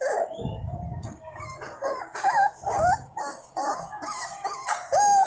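Pakistani bully puppies whimpering, short high whines again and again, with a rustle of handling about half a second in.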